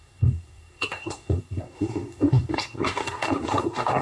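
Sticky, not fully activated slime squishing and crackling as fingers work it in a ceramic bowl, a dense run of small wet clicks that thickens towards the end. A single knock against the bowl comes about half a second in.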